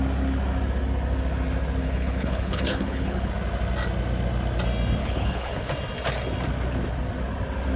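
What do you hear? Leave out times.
Mini excavator's diesel engine running steadily close by as it digs and pushes soil, with a few sharp knocks.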